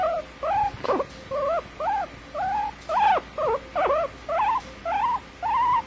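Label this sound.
guinea pig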